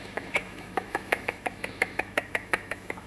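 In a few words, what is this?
finger snapping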